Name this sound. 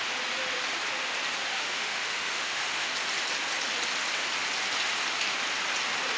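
rain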